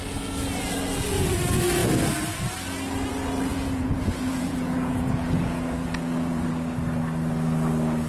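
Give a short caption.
Walkera F210 FPV racing quadcopter in flight: its brushless motors and propellers whine, the pitch rising and falling again and again with the throttle.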